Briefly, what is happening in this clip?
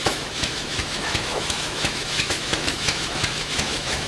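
Couscous sieve with a wooden rim being worked over a metal tray to sift loose flour from hand-rolled couscous grains.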